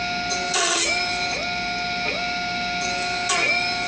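Wegstr desktop CNC mill's spindle whining steadily while it drills holes in a copper-clad circuit board. The pitch dips briefly and climbs back about every two-thirds of a second, once per hole. There is a brief loud noisy burst about a second in and a smaller one near the end.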